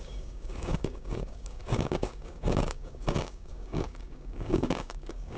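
Powdery, crunchy purple ice being bitten and chewed: a steady run of sharp crunches, about one to two a second.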